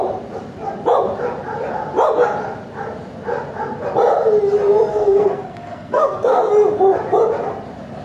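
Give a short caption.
Dogs barking in shelter kennels, repeated sharp barks in bursts with short lulls between.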